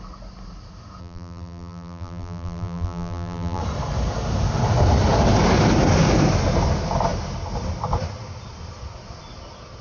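Electric locomotive running on its own, a Captrain-livery E494 (Bombardier Traxx), passing at speed on the line. The rumble of its wheels on the rails builds, peaks about halfway through and dies away, with a couple of wheel clicks over rail joints as it goes by.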